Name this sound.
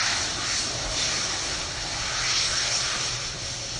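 jet airliner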